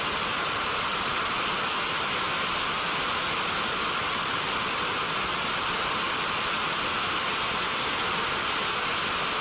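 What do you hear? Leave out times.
TMS-65 decontamination vehicle's turbojet engine running at full blast, its exhaust jet spraying out an aerosol cloud, heard as a steady, loud rushing hiss.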